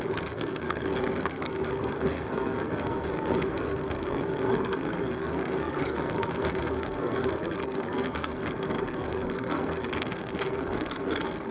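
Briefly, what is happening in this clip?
Bicycle riding on a paved road: steady tyre and road noise with a constant crackly rattle, over a steady hum.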